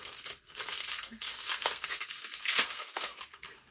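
Small packet of a charm bracelet being handled and opened, its packaging crinkling in irregular bursts throughout.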